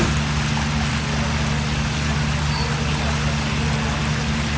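Water splashing and churning steadily where a pool's inlet jet pours into the surface, over a steady low hum. A single short knock just after the start.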